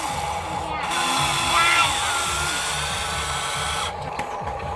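Electric motors and gears of a Huina RC excavator whirring as it works its arm and bucket, starting about a second in and cutting off suddenly about four seconds in.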